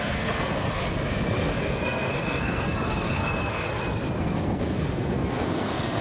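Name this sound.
jet airliner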